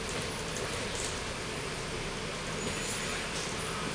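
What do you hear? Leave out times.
Dennis Trident double-decker bus heard from the upper deck. Its rear-mounted diesel engine hums at idle.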